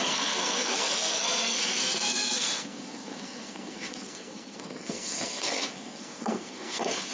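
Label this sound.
drill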